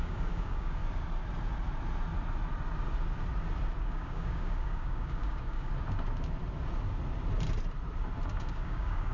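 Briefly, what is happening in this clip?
Steady in-cab drive noise of a 2001 Ford F350 with a 6.8-litre V10 gas engine cruising at highway speed: a heavy low rumble of engine and road.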